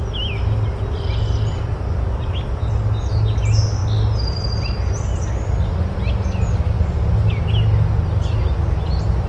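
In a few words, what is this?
birds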